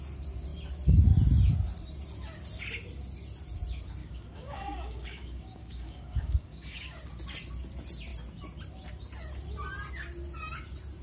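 Small aluminium bird leg rings being slid off a wire and handled on a concrete floor: faint scattered light clicks, with one louder low thump about half a second in. Faint bird chirps in the background.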